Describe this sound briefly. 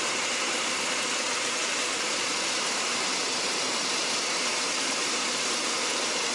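Bars Sledopyt motor-towing unit's engine running steadily at low throttle while it tows a sledge loaded with firewood over snow, its track and runners moving through the snow.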